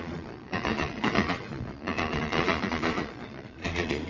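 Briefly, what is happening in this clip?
Intermodal freight train's container cars rolling past, their steel wheels clacking repeatedly over the track over a steady rumble.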